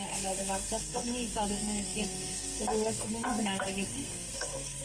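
Sliced onions sizzling as they fry in oil in a metal pot, with a wooden spatula stirring and scraping them around the pot.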